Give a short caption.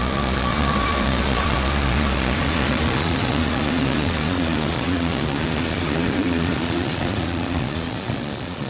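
Diesel locomotive hauling a work train of track-maintenance machines passing by.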